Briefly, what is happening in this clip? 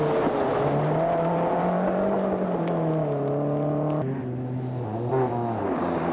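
Rally car engines revving hard on a gravel stage, the pitch rising and falling through throttle and gear changes.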